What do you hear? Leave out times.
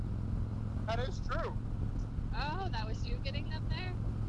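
Harley-Davidson Road King's V-twin engine running steadily at highway cruising speed, a constant low drone mixed with riding wind.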